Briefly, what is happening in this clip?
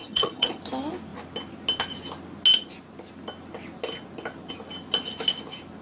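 A metal spoon clinks and scrapes against a small ceramic bowl while stirring a dry powdered seasoning mix and breaking up its clumps.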